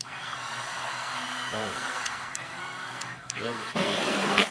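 Electric mixer running in cake batter in a plastic bowl, a steady motor whine with the beater churning the mix. It cuts out briefly about three and a half seconds in, then starts again louder.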